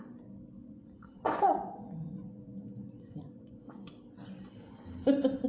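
A single sharp sneeze about a second in. Near the end comes a short burst of a woman laughing.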